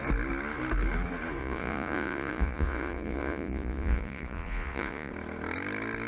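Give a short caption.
Sport quad (ATV) engine heard from onboard, revving up and falling back again and again as it accelerates, shifts and brakes around a dirt motocross track, with a low buffeting rumble underneath.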